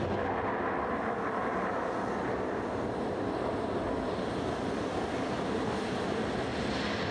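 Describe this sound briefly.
The light show's soundtrack playing over loudspeakers: a loud, steady, dense rumbling noise like a passing train.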